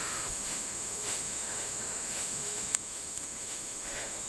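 Insects chirring in one steady, high-pitched, unbroken drone, with a single sharp click about three seconds in.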